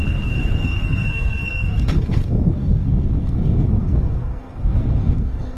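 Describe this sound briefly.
Wind buffeting the microphone and tyre rumble from a folding e-bike riding on pavement.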